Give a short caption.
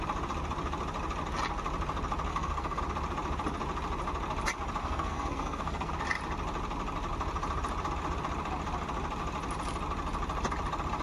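Diesel tractor engine idling steadily with a knocking clatter, with a few sharp ticks now and then.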